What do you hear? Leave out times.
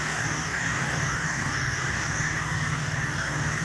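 Steady street noise of motor vehicle engines running, a low hum under a constant hiss.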